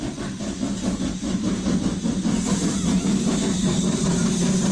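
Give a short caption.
Two steam locomotives, Polish Tkh tank engine No. 2944 'Hotspur' leading USA S160 No. 5197, working hard on a departing train: rapid, even exhaust beats with steam hiss, growing louder as they come past.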